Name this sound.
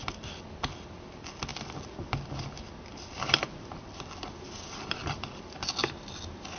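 spatula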